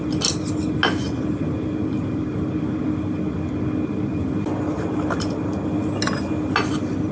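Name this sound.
tableware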